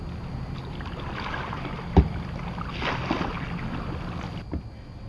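Kayak paddle strokes dipping and splashing in the river, two strokes in a row. A sharp knock about one and a half seconds in is the loudest sound, and a lighter knock comes near the end.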